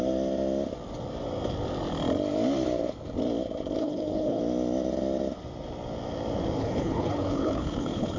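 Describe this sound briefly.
2019 Beta Xtrainer two-stroke dirt bike engine under way on a trail, its pitch rising and falling over and over as the throttle is opened and rolled off.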